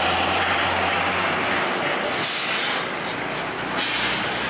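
Diesel tractor truck hauling an ISO tank container on a semitrailer passing close by and pulling away, its engine note fading under tyre and road noise. There is a louder rush of hissing noise about two and a half to three and a half seconds in.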